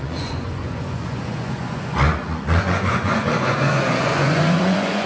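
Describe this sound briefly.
Nissan Patrol Y60 engine, breathing through its newly made stainless-steel exhaust, pulling under load as the truck climbs off-road.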